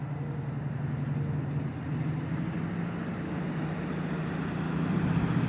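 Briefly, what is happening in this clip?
1950 Ford Super Deluxe woodie's flathead V8 running as the car drives slowly around on grass.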